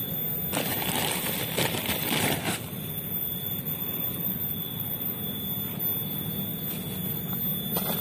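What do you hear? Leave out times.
Hand trowel scraping and stirring soil and rice husks in a planting hole.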